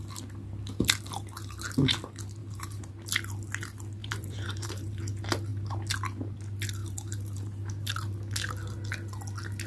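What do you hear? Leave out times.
A person chewing a mouthful of chicken curry and chapati: wet mouth clicks and smacks coming irregularly.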